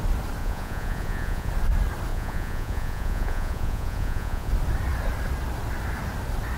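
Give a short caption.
Birds calling over and over, short arched calls following one another over a low, steady rumble.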